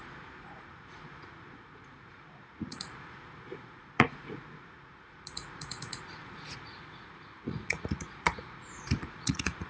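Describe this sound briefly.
Computer keyboard typing in quick runs of keystrokes.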